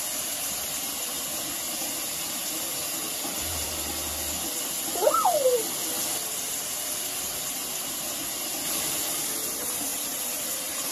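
Bathroom tap running steadily into a sink, a constant splashing hiss. About five seconds in a child gives a brief vocal sound that rises and falls in pitch.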